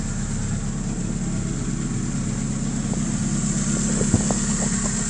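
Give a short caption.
Engine of a modified off-road 4x4 idling steadily close by.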